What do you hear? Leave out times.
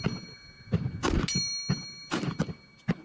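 Rifle shots in short, irregular strings: sharp cracks, the loudest each trailed by a brief metallic ring, with fainter shots from other firing lanes in between.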